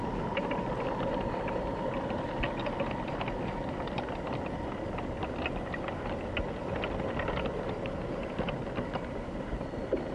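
G-gauge garden railway train rolling past on outdoor track, with a scatter of light clicks from the wheels on the rails and a faint steady whine, slowly fading as the cars move away.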